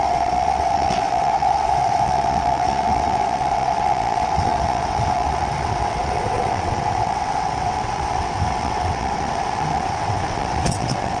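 A steady, unchanging mid-pitched machine drone, with a few light clicks near the end.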